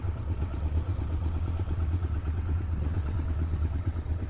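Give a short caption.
Enduro motorcycle engine running while riding.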